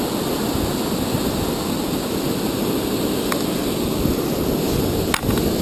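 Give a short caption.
Wind buffeting the microphone over the wash of surf breaking on the beach: a steady rumbling noise.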